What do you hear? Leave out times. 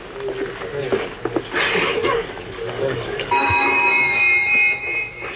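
Walk-through metal detector alarm going off as a wrench is carried through.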